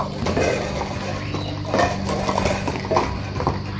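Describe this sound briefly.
Hanging plastic cups and a plastic funnel on a PVC-pipe dog play frame knocking and clattering irregularly as a Labrador puppy tugs and chews at them, over a steady low hum.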